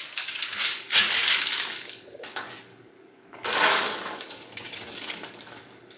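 Cooked chickpeas rattling as they are tipped from a plastic colander onto a parchment-lined metal baking tray, with parchment paper rustling. It comes in two spells of many small quick hits, with a short quiet pause between them.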